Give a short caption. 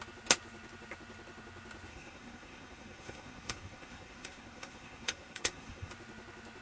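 Chef's knife dicing tomatoes on a plastic cutting board: irregular knocks of the blade striking the board, a few much louder than the rest.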